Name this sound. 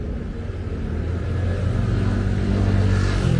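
motor vehicle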